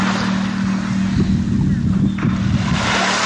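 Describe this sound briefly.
Small sea waves washing up a sand-and-pebble shore.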